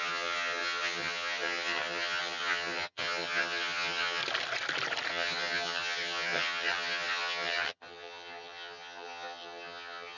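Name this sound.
running water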